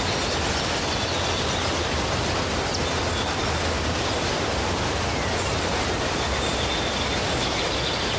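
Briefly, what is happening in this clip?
Steady, fairly quiet outdoor background noise.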